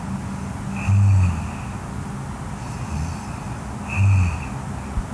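Soft snoring by a woman asleep: two short, low snores about three seconds apart, one about a second in and one about four seconds in, over a faint steady hiss.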